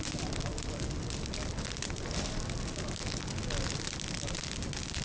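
Brush-pile fire burning, with irregular sharp crackles and pops over a steady hiss.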